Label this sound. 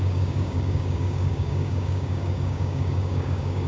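train horn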